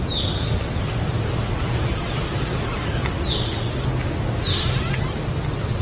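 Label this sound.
bird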